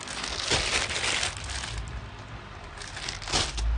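Clear plastic garment bag crinkling and rustling as a packed T-shirt is handled, in two spells, with a low thump near the end.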